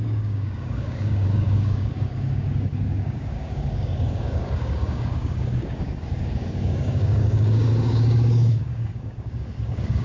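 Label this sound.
car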